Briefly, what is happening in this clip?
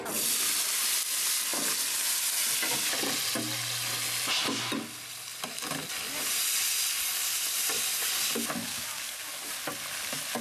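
Sliced onions and green chillies sizzling in hot oil in a large rectangular steel frying pan, stirred and scraped with a long metal spatula.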